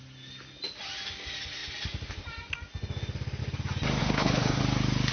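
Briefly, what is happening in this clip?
A small engine running nearby.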